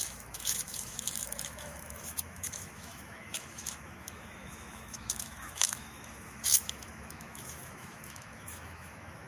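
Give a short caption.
Footsteps on dry leaf litter: irregular crackling and crunching over a low, steady outdoor background.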